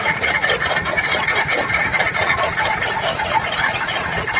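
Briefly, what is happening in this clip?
Antique stationary straw baler running off a long flat drive belt: a steady, fast mechanical clatter from its gears and plunger, with an engine running underneath.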